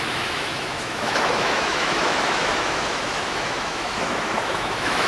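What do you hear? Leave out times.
Small waves breaking at the water's edge and washing up over a sandy beach.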